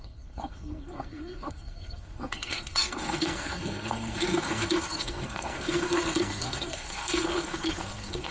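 Cast-iron hand pump being worked: its handle clanks about twice a second while water gushes from the spout into a metal pot. It starts about two and a half seconds in, after a quieter stretch.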